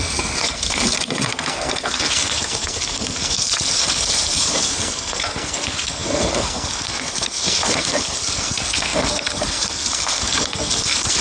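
Wind buffeting the microphone, with a steady stream of knocks and rattles as an electric mountain bike rides over a rough, rutted dirt track.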